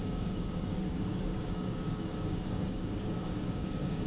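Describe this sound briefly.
Steady in-flight cabin noise of a Boeing 787 Dreamliner heard inside its lavatory: a constant rush of airflow and engine noise with a faint hum.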